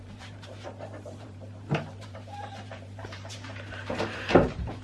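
A small child working an interior door handle and opening the door, with a sharp latch click about two seconds in and a short louder squeak and knock near the end, over a steady low electrical hum.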